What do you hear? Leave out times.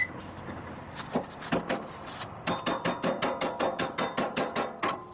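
Greenworks electric chainsaw running briefly.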